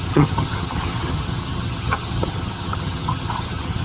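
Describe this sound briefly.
A few soft mouse clicks and desk knocks over a steady microphone hiss and low mains hum.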